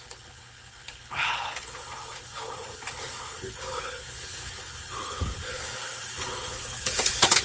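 Hard, gasping breaths from the burn of a very spicy chip, a few sharp breaths with the strongest about one and a half seconds in. A few dull thumps and a quick run of sharp clicks come near the end.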